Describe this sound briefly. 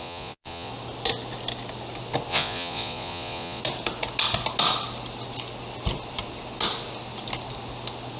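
Plastic power bank casing being pressed and snapped back together by hand: a run of irregular sharp clicks and knocks.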